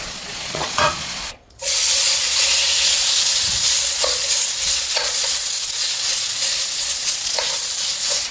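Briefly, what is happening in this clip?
A wooden spatula stirs and scrapes a thick tomato-and-onion sauce in a stainless steel pan.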